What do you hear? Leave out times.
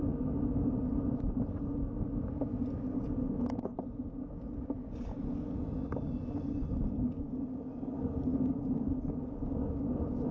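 Wind and road noise on a road cyclist's action camera while riding.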